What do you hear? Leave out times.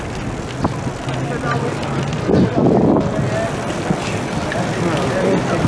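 City street traffic heard from a moving bicycle: a steady low drone of vehicles.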